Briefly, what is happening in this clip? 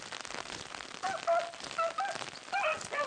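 A pack of beagles giving tongue on a rabbit's track: short, repeated hound cries, irregular but almost continuous, over a steady patter of rain.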